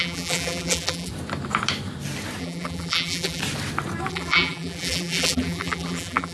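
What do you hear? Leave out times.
Wooden blocks being handled and set down on a plastic-covered plywood board: scattered, irregular light knocks and clacks.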